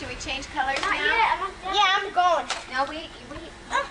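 Young children's high-pitched voices chattering and calling out, the words unclear.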